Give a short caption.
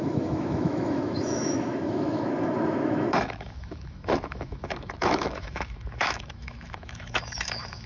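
Outdoor movement and handling noise, uneven and full of small knocks.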